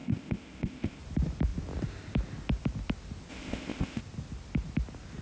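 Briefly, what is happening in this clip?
Stylus tip clicking on a tablet's glass screen while handwriting: a string of quick, irregular ticks.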